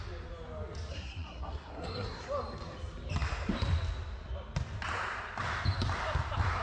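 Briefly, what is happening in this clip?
Volleyballs being struck and bouncing during warm-up passing: irregular sharp slaps of hands and forearms on the ball and balls hitting the wooden hall floor, with several players' voices talking in the background.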